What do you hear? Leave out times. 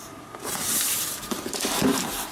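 A blade slitting packing tape on a cardboard box, with the box being handled: scattered short scrapes and rustles.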